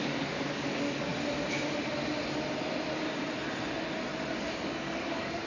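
Tehran Metro train pulling out of an underground station: a steady rumble with an electric motor whine that rises slightly in pitch.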